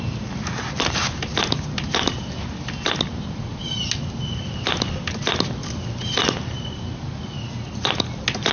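Propeller of a primed MK-17 model diesel (compression-ignition) engine being flicked over by hand, a sharp snap with each flip, about a dozen flips spaced irregularly from half a second to a couple of seconds apart; the engine does not catch and run.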